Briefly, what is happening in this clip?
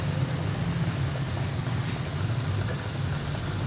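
A puri deep-frying in hot oil: a steady sizzle with small scattered crackles as it is pressed down with a spoon to make it puff. A low steady hum runs underneath.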